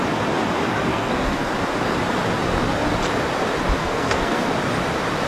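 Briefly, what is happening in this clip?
Steady rushing of river water.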